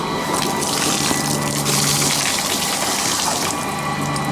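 Rainwater pooled on a sailboat's canvas dodger being pushed off, pouring and splashing down, heaviest in a gush from about one and a half to three and a half seconds in. A steady low hum runs underneath.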